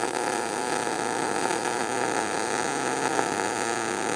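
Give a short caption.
MIG welding arc on carbon steel plate, using .030 wire at about 16 volts.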